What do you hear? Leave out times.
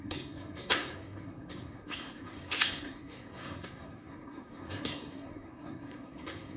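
Close-up eating sounds of fufu and banga soup eaten by hand: several sharp, wet mouth smacks while chewing.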